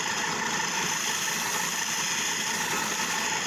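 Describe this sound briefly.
Motor-driven lapidary polishing wheel running steadily while a turquoise stone is held against its rim for the finishing polish.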